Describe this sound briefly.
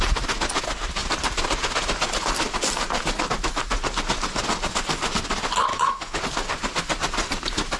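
Footsteps crunching on the sandy gravel floor of a slot canyon: a dense, irregular run of sharp crunches and clicks.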